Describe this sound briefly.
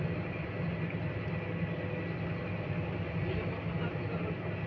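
Scania K230UB city bus heard from inside the passenger cabin while under way: a steady low engine hum with road and body noise over it.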